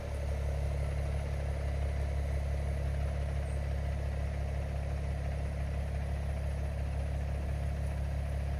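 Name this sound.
truck engine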